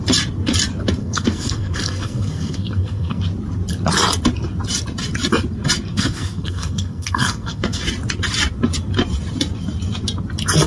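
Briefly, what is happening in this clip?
A person eating soft rice and dal by hand: chewing and wet mouth sounds, with fingers squelching the food and scraping it across a steel plate, heard as many scattered short clicks over a steady low hum.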